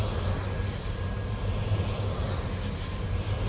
Wind farm: a rotating humming generator in the green environment, cycles of birds, weather, distance; audio stream, Bernau bei Berlin, Germany - Pure rotating air
Sounds of a wind generator - one in a farm of around 25 towers - in the flat Brandenburg countryside north of Berlin. A surprising amount of wildlife seems to be able to co-exist with the humming physical presence of these huge towers, especially a good variety of small birds whose habitat is open fields and patchy woodland, such as sky and wood larks. There are many deer. An audio stream was set up for 3 days, with mics hidden in a low bush near a hunting hide at the edge of the trees, to listen to this combination of green tech and nature. It is an 'anthropophone' (term courtesy Udo Noll) - to hear places where problematic interactions between the human and the natural are audible. Given the ever increasing demands for clean energy this rotating humming mix is likely to be the dominant sonic future in rural areas.
The generators follow the rise and fall of wind speeds and the changes of direction. Sometimes they are becalmed.
23 March 2021, 04:28